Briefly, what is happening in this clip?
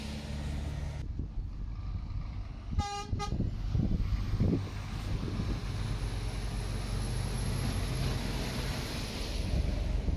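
Lorry engines running and moving past, growing louder over the stretch.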